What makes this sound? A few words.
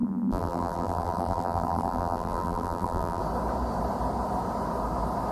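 ambient noise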